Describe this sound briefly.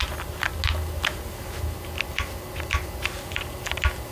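KBDfans Tiger 80 mechanical keyboard (aluminium case, polycarbonate plate, leaf-spring mount) being typed on slowly, one key at a time.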